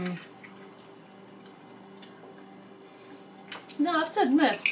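A couple of sharp clicks of chopsticks against a bowl at the start, then a quiet stretch, then a woman talking from about three and a half seconds in.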